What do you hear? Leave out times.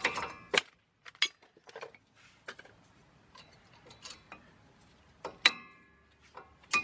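Old front brake pads being worked loose and pulled out of the caliper bracket of a 2005 Ford Ranger: irregular metallic clicks and clinks of the pads' steel backing plates and clips against the bracket, some with a short ring.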